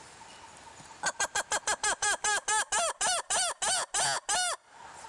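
Black-and-white ruffed lemur calling: a loud series of about fifteen quick calls, each rising then falling in pitch, starting about a second in, slowing and lengthening as it goes, and stopping abruptly about four and a half seconds in.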